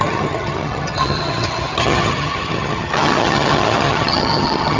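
Badminton rally: rackets striking a shuttlecock in a series of sharp hits, with a much harder, louder hit about three seconds in that echoes through the hall.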